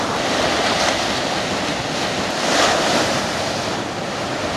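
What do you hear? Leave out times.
Ocean surf.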